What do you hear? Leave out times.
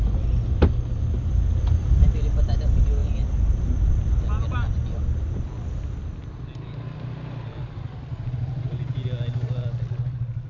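Small motorcycle engine running with a low rumble of wind and road noise.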